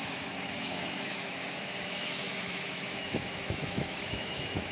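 Manual metal lathe running, its chuck spinning while a threading tool cuts the internal thread of a nut: a steady whirring hiss with a faint high whine, and irregular light ticks from about three seconds in.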